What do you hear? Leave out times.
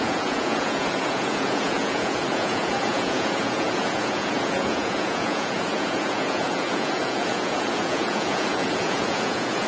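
Steady wash of a cruise ship's wake churning behind the stern, with wind on the microphone.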